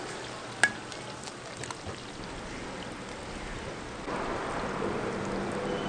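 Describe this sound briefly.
Dozens of eggs frying in a large wok of hot oil, a steady sizzle and bubbling.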